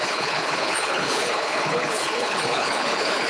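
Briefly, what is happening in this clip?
Engine running and road noise heard from inside a slowly moving vehicle, steady throughout.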